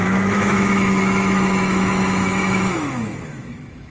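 Countertop blender running at full speed through watermelon purée with a steady motor whine, then switched off about three seconds in, its pitch falling as the blade spins down.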